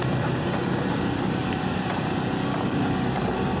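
Steady outdoor street background noise: a low, even hum of distant traffic.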